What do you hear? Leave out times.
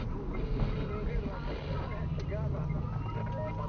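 Car driving slowly, heard from inside the cabin: a steady low rumble of engine and tyre noise.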